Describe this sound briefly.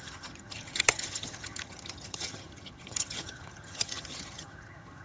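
Slime being handled at close range. First a pink slime is pressed and kneaded by hand, with dense sticky crackling and popping.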